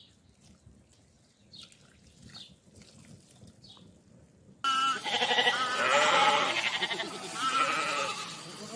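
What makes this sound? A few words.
sheep and goats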